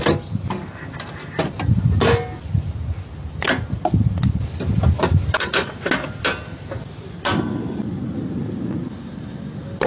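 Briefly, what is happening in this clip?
Kitchen knife chopping vegetables on a wooden cutting board: irregular sharp knocks.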